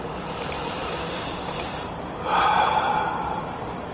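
A man breathing during a pause in speech: a faint, drawn-out intake of breath, then a louder, short breath out about two and a half seconds in.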